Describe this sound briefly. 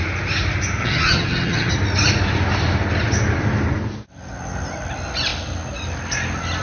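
Birds chirping and calling over a steady high-pitched insect drone.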